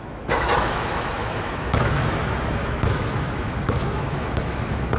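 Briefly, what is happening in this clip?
A basketball bouncing on a hard indoor court floor after a shot: six bounces coming quicker and quicker as the ball settles.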